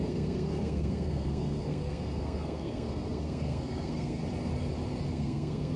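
Steady road-traffic noise: motor vehicle engines running with a low hum that shifts a little about three seconds in.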